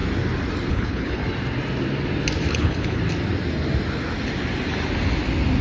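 Steady low rumble of distant street traffic, with a few faint ticks about halfway through.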